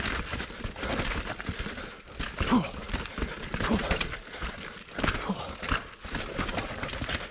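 Steel 2020 Norco Torrent HT hardtail mountain bike rattling and clattering as it rides down a rough, wet trail, with a steady jumble of small knocks and tyre noise.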